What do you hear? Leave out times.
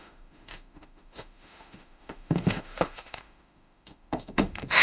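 Cordless 12V drill-driver driving wood screws through an MDF panel into the OSB edge of a drawer.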